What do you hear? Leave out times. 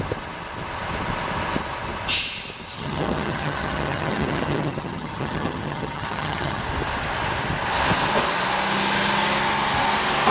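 FTF heavy-haul tractor's diesel engine running as the truck drives up the ramps onto a lowboy trailer.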